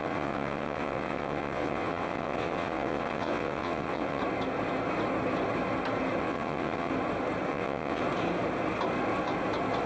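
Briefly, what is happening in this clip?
A fishing boat's engine running steadily during a seine set.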